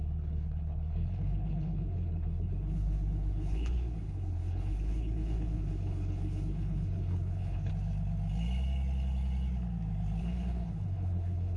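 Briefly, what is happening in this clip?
Steady low rumble of a vehicle's engine and road noise while driving, with the engine note shifting now and then.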